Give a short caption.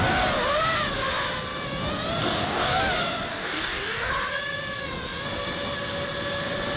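FPV racing quadcopter's brushless motors and propellers whining, the pitch rising and falling with the throttle over rushing wind noise.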